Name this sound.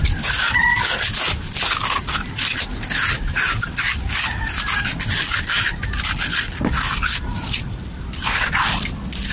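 rag rubbing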